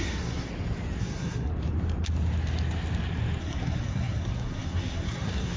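Steady low hum of a bass boat's bow-mounted electric trolling motor, with one sharp click about two seconds in.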